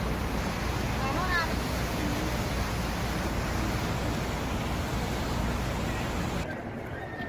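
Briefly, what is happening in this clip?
Wind buffeting the microphone: a steady rushing noise with a low rumble.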